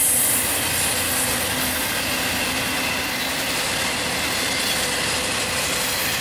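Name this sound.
freight train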